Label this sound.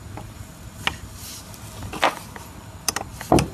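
hand tool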